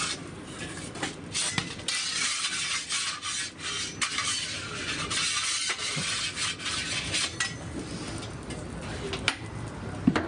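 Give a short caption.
Metal oven peel scraping along the stone floor of a wood-fired oven and clattering on a stone counter as baked breads are slid out, with many separate clicks and knocks and stretches of scraping hiss.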